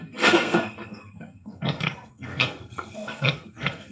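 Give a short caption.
Pigs grunting.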